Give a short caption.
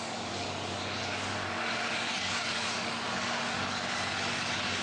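New Holland tractor's diesel engine running steadily under load while pulling a seedbed cultivator.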